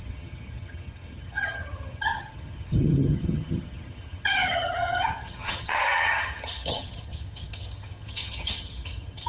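Shiba Inu vocalising: short high whines, a low growling rumble about two and a half seconds in, a longer whine, then one sharp bark about five and a half seconds in, the loudest sound.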